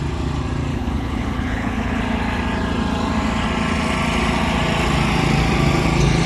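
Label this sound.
lawn mower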